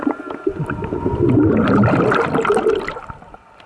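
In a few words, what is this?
air bubbles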